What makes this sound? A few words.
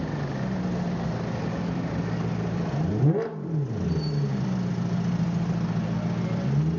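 car engine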